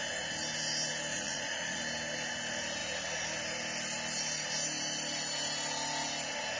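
CNC wood router's spindle-driven 120 mm saw blade spinning at high speed and cutting through hardwood, a steady high-pitched whine mixed with the hiss of the cut. A lower steady hum sits underneath.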